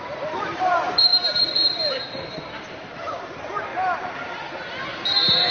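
Wrestling shoes squeaking repeatedly on the mat as two wrestlers scramble, over background voices in a large hall. Two short, shrill high tones cut in, about half a second in and again near the end.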